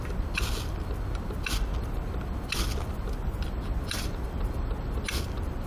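Ferrocerium rod scraped with the spine of a Pathfinder School PLSK1 knife, throwing sparks: five short scrapes about a second apart.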